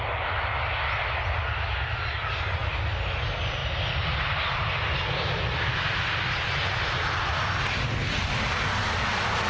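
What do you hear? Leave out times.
Boeing 737-800 airliner's CFM56-7B jet engines running through touchdown and the landing roll.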